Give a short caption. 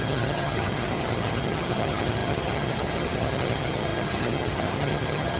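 Marine diesel engine running steadily: a loud, constant mechanical din with a steady high-pitched whine over it.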